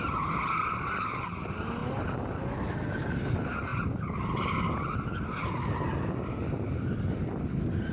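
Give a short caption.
BMW E30 Touring with a Toyota 1JZ straight-six swap drifting: tyres screeching in long squeals that waver in pitch, over the engine note.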